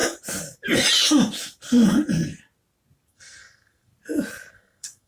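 A man coughing: a run of several coughs in the first two and a half seconds, then one more about four seconds in. He puts the cough down to his COPD, brought on by exertion.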